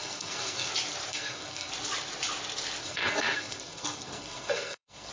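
Potato and papaya pieces frying in hot mustard oil in a kadai, sizzling steadily as a wet spice paste is poured in, with faint crackles. A brief louder noise about three seconds in.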